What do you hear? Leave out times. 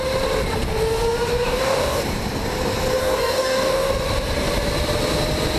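Electric go-kart motor whining at speed, its pitch climbing along each straight and dropping back as the kart slows into the corners, over a steady rushing noise.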